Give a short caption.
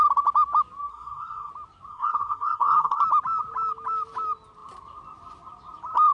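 Zebra dove (perkutut) singing.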